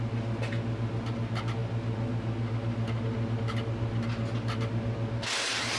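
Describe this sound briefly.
Steady hum of a ceiling-hung garage unit heater's fan, with light clinks of hand tools on an ATV engine.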